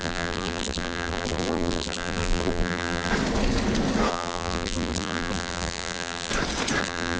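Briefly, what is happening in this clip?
Mountain bike ridden fast along a dirt forest singletrack: tyres rolling over the trail, with the chain and frame rattling and clicking over bumps all the way through.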